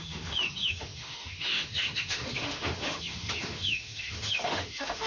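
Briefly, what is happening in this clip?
Chickens clucking and calling, with many short, high chirps that fall in pitch, scattered throughout.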